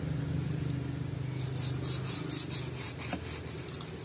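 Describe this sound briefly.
Large knife scraping and slitting a raw sheep's trotter on a wooden chopping block, cutting out the fatty glands between the toes to clean it for cooking.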